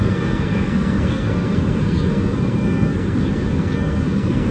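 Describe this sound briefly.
Federal Signal 3T22 three-tone rotating warning siren on test.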